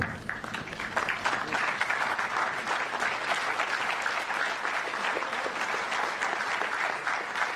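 Large audience applauding: many hands clapping in a dense, steady spread.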